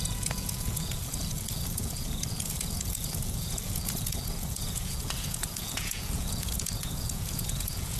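Fire crackling: scattered sharp pops and snaps over a steady low rumble.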